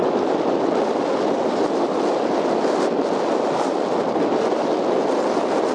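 Steady rushing wind blowing across the microphone, an even noise with no tone in it and slight flickers of gusting.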